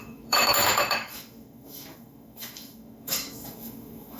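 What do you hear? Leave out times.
Clinks and knocks of kitchenware being handled and set down on a ceramic bowl and stone countertop.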